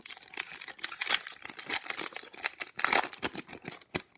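A Fleer Ultra hockey card pack wrapper being torn open and peeled back by hand: a continuous crackling crinkle, loudest about a second, two seconds and three seconds in.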